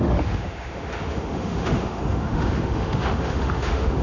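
Wind blowing across the microphone outdoors, an uneven low rumble.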